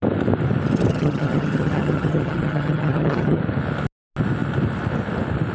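Steady rumble of a vehicle driving slowly on a paved road, with wind noise on the microphone. The sound cuts out completely for a moment about four seconds in, then resumes.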